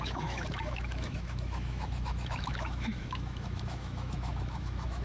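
Knife slitting open a salmon's belly: short wet squeaks and small clicks of the blade in the flesh during the first three seconds, over a steady low hum.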